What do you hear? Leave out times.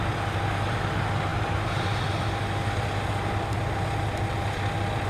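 Diesel railway engine idling steadily: a low, even hum with a steady high tone above it.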